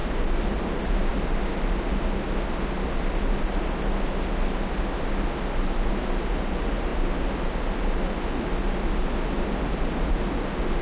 room tone quiet cellar with distant noises
recorded with Sony PCM-D50, Tascam DAP1 DAT with AT835 stereo mic, or Zoom H2